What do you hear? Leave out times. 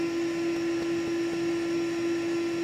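Steady electrical hum on one unchanging tone.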